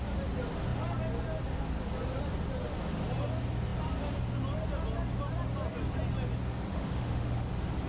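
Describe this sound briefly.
Passenger launch MV Green Line-2 under way: its engines drone steadily beneath the loud rush of the propeller wake churning white behind the stern. Voices can be heard under the noise.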